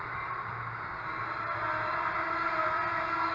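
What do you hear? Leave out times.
A train approaching on the electrified line, its steady whine of several even tones growing gradually louder.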